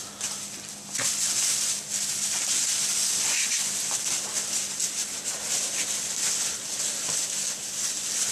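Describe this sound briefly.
Nearly six-week-old retriever puppies playing and scuffling in wood-shavings bedding.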